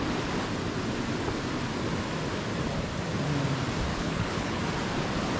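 Mountain stream running, a steady rush of water with no break or change.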